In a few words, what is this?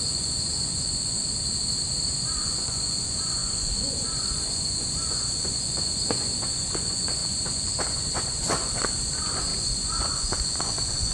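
cicada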